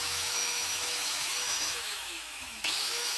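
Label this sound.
angle grinder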